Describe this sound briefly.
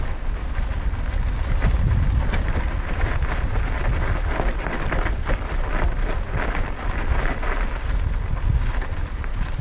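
Wind rumbling on the microphone of a moving bicycle, with tyres crunching and rattling over a gravel path.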